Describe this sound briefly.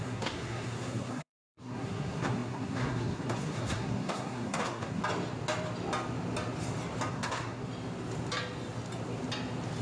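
Vegetables frying in a stainless pan on a commercial gas range, stirred with a metal utensil that clicks and scrapes against the pan, over a steady low hum.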